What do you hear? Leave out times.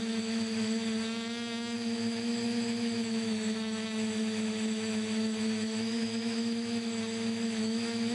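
Electric motors and propellers of an RC quadcopter, heard up close from the camera mounted on it: a loud, steady buzzing hum whose pitch dips and recovers briefly a few times as the throttle changes.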